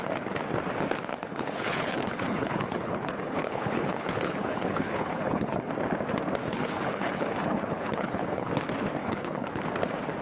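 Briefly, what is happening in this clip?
Many aerial fireworks going off at once: a dense, unbroken barrage of overlapping bangs and pops.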